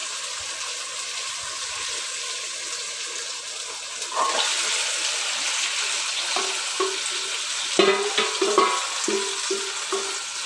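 Onion-tomato masala sizzling in a clay pot. About four and a half seconds in, marinated chicken pieces are tipped in from a bowl and the sizzle grows louder, followed by a wooden spatula scraping and knocking against the bowl and pot several times as the chicken is pushed in.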